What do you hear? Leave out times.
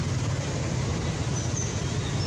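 Steady low rumble of background noise with no clear events.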